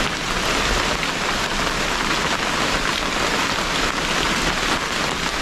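Steady rain, drops pattering on an open umbrella held close and on the surrounding leaves, with a dense continuous hiss.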